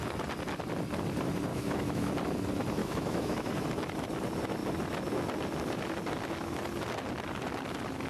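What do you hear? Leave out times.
Sport motorcycle engine running at a steady cruise, its note drifting gently up and down, under heavy wind rush on the microphone.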